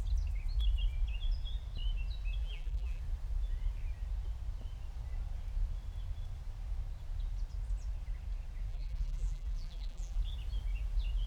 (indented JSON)
{
  "title": "Berlin, Buch, Mittelbruch / Torfstich - wetland, nature reserve",
  "date": "2020-06-19 13:00:00",
  "description": "13:00 Berlin, Buch, Mittelbruch / Torfstich 1",
  "latitude": "52.65",
  "longitude": "13.50",
  "altitude": "55",
  "timezone": "Europe/Berlin"
}